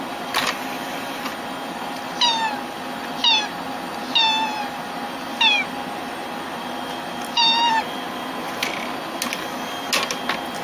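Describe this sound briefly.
Orange-and-white domestic cat meowing.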